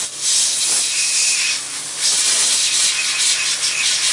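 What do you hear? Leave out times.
Scrubbing and handling of a small model jet, with a few sharp clicks over a steady machine hum.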